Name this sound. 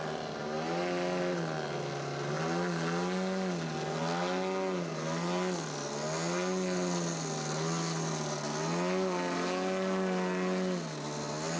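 model airplane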